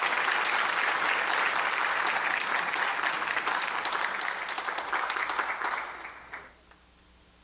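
Applause from a room of people, many hands clapping steadily, dying away about six seconds in.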